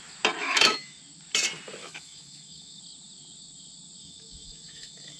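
A steady high-pitched insect chorus. Two short handling noises, the louder about half a second in and a smaller one just under one and a half seconds in.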